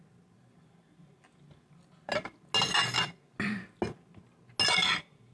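A spoon clinking and knocking against ceramic plates: a handful of short clinks in the second half, the two loudest ringing briefly.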